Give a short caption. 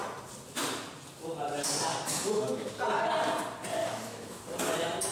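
Small three-phase induction motor switched on with a click and running with a steady electric hum and whine.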